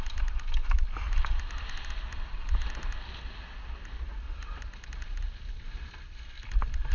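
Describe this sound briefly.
Mountain bike riding down a dirt trail, heard from a camera on the rider: wind buffets the microphone with a low rumble over the hiss of tyres rolling on dirt, with scattered clicks and rattles from the bike over bumps.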